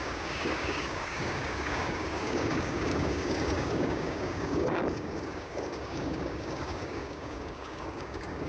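Vehicle driving over a rough gravel track: steady road noise with irregular bumps and rattles, and one louder bump about five seconds in.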